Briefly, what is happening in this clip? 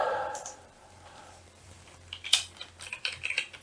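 Typing on a computer keyboard.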